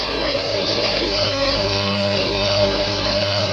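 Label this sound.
washing machine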